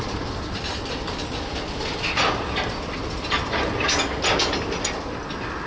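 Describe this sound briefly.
Freight train cars, tank cars and covered hoppers, rolling slowly past with wheels clacking over the rail joints.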